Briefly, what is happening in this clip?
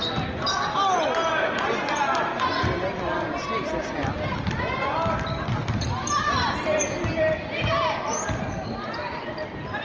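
Live basketball play on a hardwood gym court: the ball bouncing, sneakers squeaking, and spectators and players calling out in an echoing hall.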